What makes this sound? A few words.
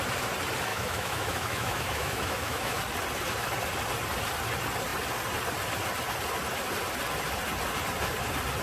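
stream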